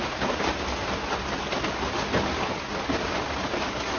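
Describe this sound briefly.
Steady rain falling, an even hiss with a few faint clicks scattered through it.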